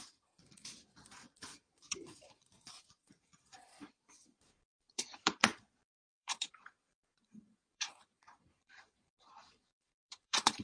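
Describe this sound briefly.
Typing and clicking on a computer keyboard.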